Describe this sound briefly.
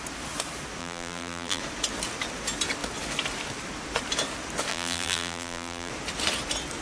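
Foil-wrapped fish lifted from a wood-fired oven: aluminium foil crinkling.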